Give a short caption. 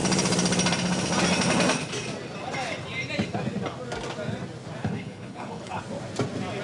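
Pneumatic wheel guns rattling in two long bursts as Formula 1 crews take off and refit wheels for a change to rain tyres, with voices around them.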